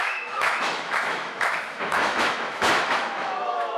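Wrestling crowd clapping in a steady beat, about two claps a second, with voices calling out over it; near the end one voice is drawn out, falling in pitch.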